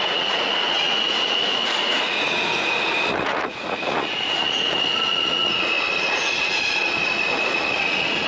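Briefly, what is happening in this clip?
New York City subway trains running through a station.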